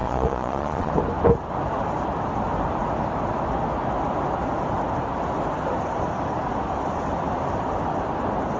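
Hurricane storm noise: wind and driving rain, uneven at first. After a sharp knock about a second in, it settles into a steady rushing.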